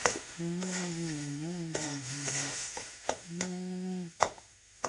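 A metal spatula stirring vegetables in an iron wok, with the food sizzling and the spatula clinking sharply against the pan several times. A low wavering hum runs under most of it.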